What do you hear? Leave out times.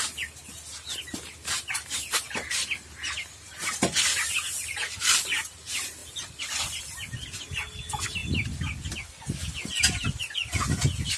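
A flock of broiler chickens clucking and calling in short, scattered notes.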